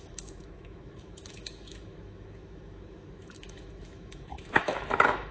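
Light clicks of a spoon and dish as cream is scooped out, then a short, louder scrape with sharp clicks about four and a half seconds in.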